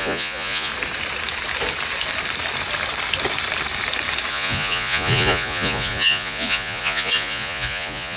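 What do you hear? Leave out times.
Chunks of green plantain frying in hot oil in a pan.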